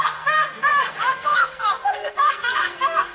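A woman laughing: a long, rapid string of high-pitched 'ha-ha' bursts, about three a second.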